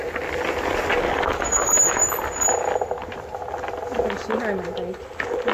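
Electric one-wheel board rolling over a gravel trail: irregular crunching from the tyre on the gravel, with a faint steady hum.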